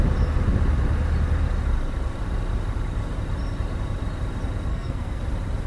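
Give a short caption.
Narrowboat engine running steadily as the boat cruises along the canal.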